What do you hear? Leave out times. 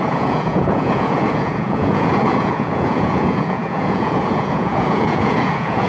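Passenger coaches of an express train passing close at speed: a steady rumble and clatter of wheels on the rails.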